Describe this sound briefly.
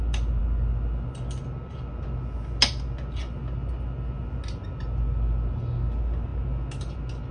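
Light metallic clicks and clinks of hand tools working the handlebar mount bolts on a motorcycle.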